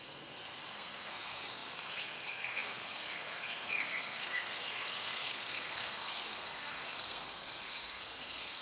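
A steady, high-pitched chorus of insects shrilling, with a scattering of short chirps over it in the middle of the stretch.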